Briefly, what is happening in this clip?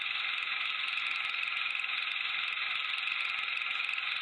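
Steady mechanical whirring and rattling that stays unchanged through the picture's cuts, typical of a cine film projector running while the old film is played back.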